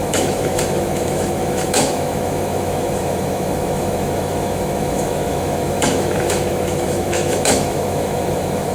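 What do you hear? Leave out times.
Steady machine hum holding several fixed pitches.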